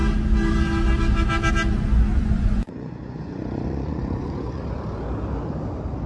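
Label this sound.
vehicle horn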